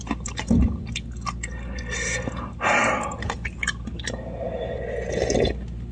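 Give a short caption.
A person eating cup instant noodles close to the microphone.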